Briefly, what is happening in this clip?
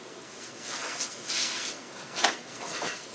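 Karate uniform (gi) swishing and snapping with the sharp strikes and turns of the Goju Ryu kata Saifa: a string of short, hissy swishes.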